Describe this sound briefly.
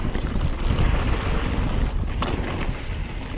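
Mountain bike riding down a rocky dirt singletrack: heavy wind noise on the camera's microphone over the tyres and the bike's rattle, with a few sharper knocks from bumps in the trail.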